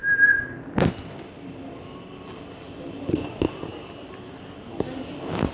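A phone being handled: several sharp taps and knocks against the phone, over a faint steady high-pitched whine that starts about half a second in.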